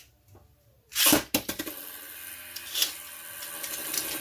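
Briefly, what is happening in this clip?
Two Beyblade spinning tops, Orb Aegis and Grand Valkyrie, are launched into a clear plastic stadium with a sharp clack.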